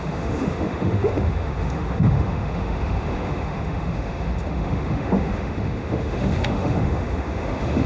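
Steady rush of moving river water with wind buffeting the microphone, and a few light knocks.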